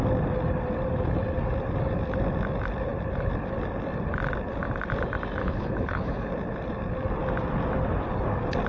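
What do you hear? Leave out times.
Wind and road rumble on a bicycle's handlebar-mounted camera while riding, with scattered light rattles and clicks from the bike.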